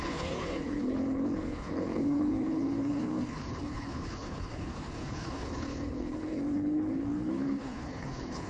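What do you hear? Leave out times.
KTM dirt bike's single-cylinder engine under way on the throttle.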